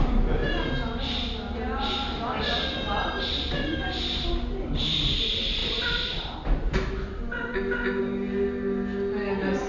basel, dreispitz, shift festival, zelt, installation im zugwagon - basel, dreispitz, shift festival, installation im zugwagon 02
von denise kratzer&jan jänni in einem zugwagon + publikum
soundmap international
social ambiences/ listen to the people - in & outdoor nearfield recordings